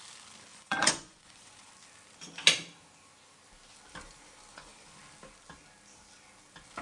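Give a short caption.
Kitchen handling sounds: a few separate clinks and knocks of a pot lid and utensils over a pot of cooked rice.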